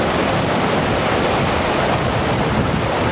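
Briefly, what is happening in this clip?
River rapids: whitewater rushing over rocks in a steady, unbroken rush.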